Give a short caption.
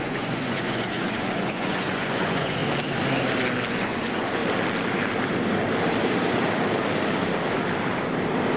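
A formation of propeller-driven piston-engined warbirds flying past, heard as a steady, rushing drone of many engines.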